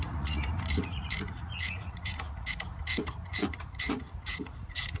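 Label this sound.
ratchet wrench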